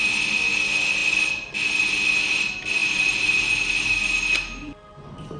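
Electric buzzer sounding in long, steady buzzes with brief breaks about a second, one and a half and two and a half seconds in, then stopping about four seconds in.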